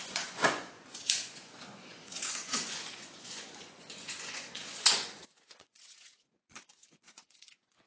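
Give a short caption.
Clear plastic film and shipping tape being peeled and crinkled off a new printer: a run of sharp crackles and rips.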